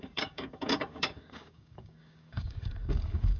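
Quick metallic clicks and clinks as a bolt and nut are fitted by hand into a steel bumper mounting bracket. About two and a half seconds in comes a loud low rumble.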